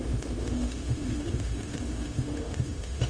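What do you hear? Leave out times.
Masala paste frying in oil in a wide metal kadai, sizzling steadily. A metal spatula stirs and scrapes it against the pan with scattered clicks and scrapes.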